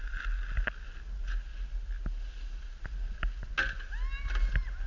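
Wind rumbling over a moving action camera's microphone on a ski slope, with scattered sharp clicks and scrapes. In the last couple of seconds a person calls out in rising and falling tones.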